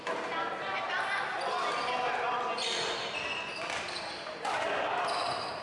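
Rubber dodgeballs bouncing and striking a wooden sports-hall floor again and again, mixed with voices in the large hall.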